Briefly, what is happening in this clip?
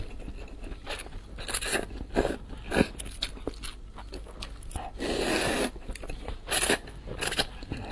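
Close-miked eating: a person slurping instant noodles from a paper cup and chewing them, a string of wet slurps, smacks and mouth clicks.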